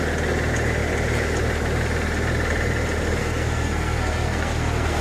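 Car engine idling steadily with a low, even hum.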